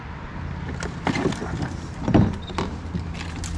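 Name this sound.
motor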